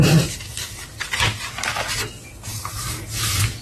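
Magazine page being turned by hand: faint paper rustling with a crisp flick about one and a half seconds in, and a longer rustle near the end.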